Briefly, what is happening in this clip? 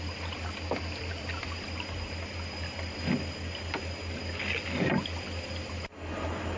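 A few light knocks from gear being handled in a small wooden canoe.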